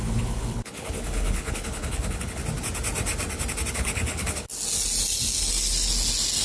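Colored pencil scratching on watercolor paper in quick, even strokes, then paper tape being peeled off the edge of the paper with a steady, louder tearing hiss.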